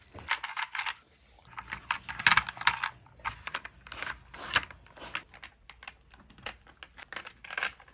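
Plastic dog puzzle toy clicking and clattering as a dog noses and paws at its sliding and flip-up pieces: a string of irregular light clicks.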